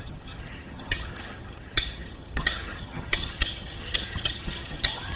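Irregular sharp clicks and snaps from paintball gear, about ten spread unevenly over several seconds, over a low rustle of movement.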